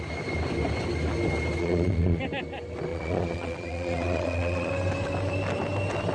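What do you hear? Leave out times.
Test Track ride vehicle speeding up the high-speed run to about 65 mph.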